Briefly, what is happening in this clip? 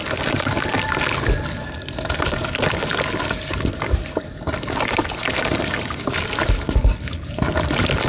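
Dry mud shapes crumbling in a tub of water as hands squeeze and break them: irregular splashing and sloshing mixed with crackling as the dirt falls apart, with a few brief pauses.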